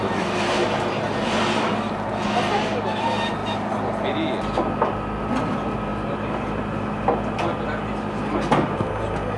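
Steady drone of a field bakery oven's machinery running, with a few sharp metallic knocks in the second half as bread tins are handled.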